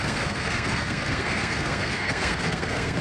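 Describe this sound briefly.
Wind buffeting the microphone over the steady running noise of a Pakistan Railways express passenger train at high speed, heard from a coach window.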